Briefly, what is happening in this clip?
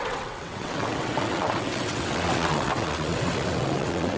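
Ford Explorer SUV driving past and away along a road.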